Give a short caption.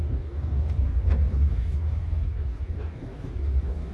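A 2020 Subaru Crosstrek on aired-down all-terrain tyres driving a gravel dirt trail, heard from inside the cabin: a steady low rumble of tyres and running gear on the rough surface. Now and then a sharp tick of gravel striking the car cuts through.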